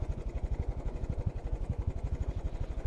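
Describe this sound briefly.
Royal Enfield Desert Storm's single-cylinder engine running steadily under way, an even, rapid train of firing thuds.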